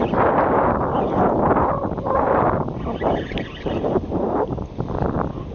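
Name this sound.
wind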